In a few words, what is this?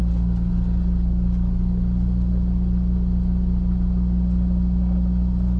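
truck engine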